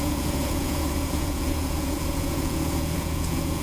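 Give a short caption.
Fire engine heard from inside its cab while under way.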